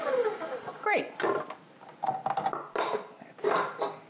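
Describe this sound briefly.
Bowl-lift stand mixer's motor running with the flat beater creaming butter and confectioner's sugar.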